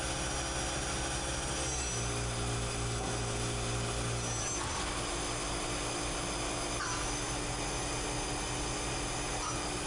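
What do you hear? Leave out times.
Mori Seiki SV-500/40 vertical machining center running a program.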